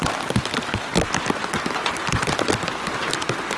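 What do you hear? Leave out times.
Rain falling.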